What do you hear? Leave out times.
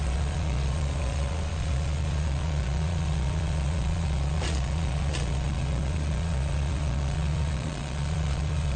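The 23 hp engine of a two-pump Chinese mini skid steer running steadily, just after a hard start in freezing cold, with a few light knocks now and then.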